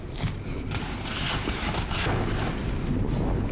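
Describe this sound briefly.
Close-miked eating: biting into and chewing cheese-stuffed bread with a baked crust, with scattered crunches and crackles.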